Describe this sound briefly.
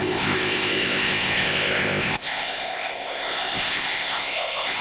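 DeWalt bench grinder with a buffing wheel running with a steady motor hum.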